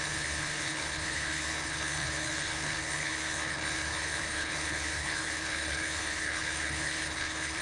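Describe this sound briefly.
T-250 RC helicopter running in a hover, picked up by a camera mounted on the helicopter: a steady high whine of motor and rotor gearing.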